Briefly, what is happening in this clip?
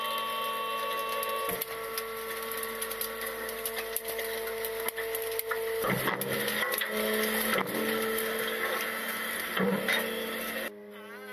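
Small side-loader garbage truck's cart lifter at work.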